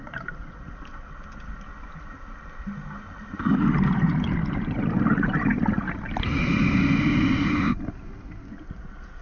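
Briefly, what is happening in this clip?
Scuba regulator breathing underwater.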